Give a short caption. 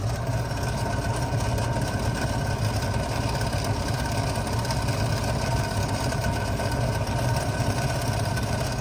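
1995 Bard 3-ton wall-mounted heat pump running in cooling mode.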